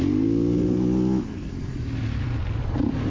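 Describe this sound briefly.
Yamaha Raptor 700 sport quad's single-cylinder four-stroke engine pulling hard under acceleration. The revs climb and fall back several times as the throttle is worked.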